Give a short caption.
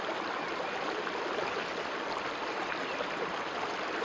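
River water flowing steadily over a stony bed: an even hiss of current with no separate splashes.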